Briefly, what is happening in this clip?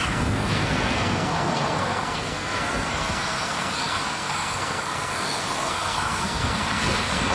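Diesel engines of several tracked hydraulic excavators running steadily, with a few sharp metallic clanks from the work on the toppled rail cars.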